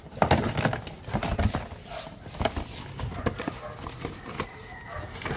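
Cardboard Happy Meal box being pulled open by hand: irregular crinkling, tearing and rustling of the cardboard and packaging, starting about half a second in.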